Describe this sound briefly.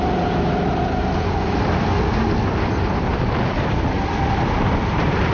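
Rental kart engine heard from onboard the kart while it laps, its pitch rising and falling again and again as it accelerates out of corners and eases off into them.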